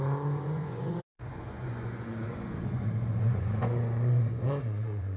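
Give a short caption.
Lada saloon's four-cylinder engine revving up and down over and over.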